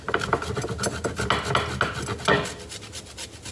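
Ginger root being grated on a handheld metal rasp grater: quick rasping strokes, about four a second, growing softer near the end.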